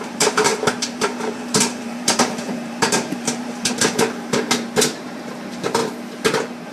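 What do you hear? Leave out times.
Microwave popcorn popping inside a running microwave oven.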